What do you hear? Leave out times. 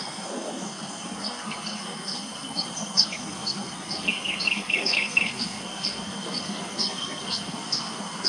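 Birdsong.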